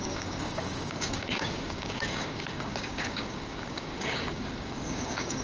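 Domestic canaries chirping: short, very high trills of quick repeated notes at the start and again about four seconds in, with a few sharp clicks in between, the loudest around one and a half seconds in.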